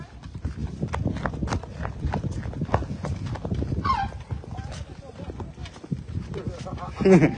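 Footsteps on a dirt road, a steady run of short ticks, while a voice calls out about halfway and voices come in near the end.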